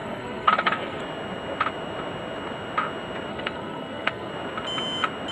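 A few faint clicks, then near the end a continuity tester beeps in short pulses as its probes bridge the contacts of a keyboard key switch: the switch is conducting and works.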